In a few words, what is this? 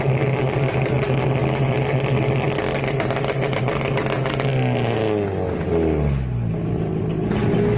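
car exhaust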